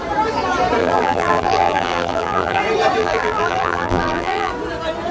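Crowd chatter: many people talking at once, with several voices overlapping at a steady level and no single speaker clear.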